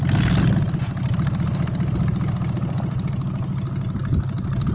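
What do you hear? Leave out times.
Ford 302 V8 engine in a 1951 Ford F1 pickup running steadily, with three loud bursts of throttle as it is driven.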